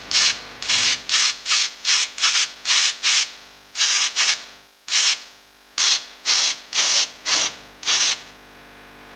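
Paint spraying in short bursts, a quick hiss roughly two or three times a second, as small model-car parts are coated; the bursts stop about a second and a half before the end.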